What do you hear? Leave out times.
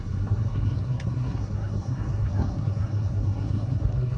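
A bass boat's live-well pump running with a steady low hum as water pours and trickles into the live well. A few light clicks and knocks of handling come over it.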